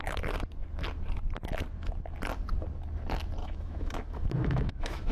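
Frozen basil-seed ice being bitten and chewed close to the microphone: a run of sharp, irregular crunches and cracks as the ice breaks between the teeth.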